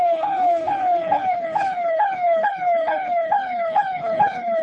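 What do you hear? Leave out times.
Ambulance siren sounding continuously.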